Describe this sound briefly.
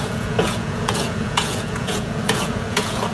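A spatula stirring and scraping thick mung bean paste around a pan, with irregular scrapes and sharp taps against the pan over a steady low hum.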